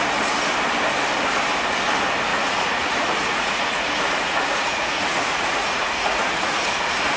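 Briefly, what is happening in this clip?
Freight train of Eas open wagons rolling past: steady noise of steel wheels running on the rails.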